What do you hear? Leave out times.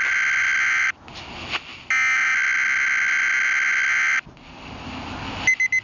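Oregon Scientific WR-602 portable weather radio sounding Weather Radio Canada's monthly alert test: two long, loud, steady alert tones.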